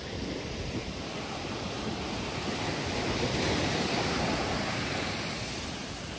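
Ocean surf: waves breaking and washing up the sand in a steady rush, swelling to loudest about three and a half seconds in as a wave breaks.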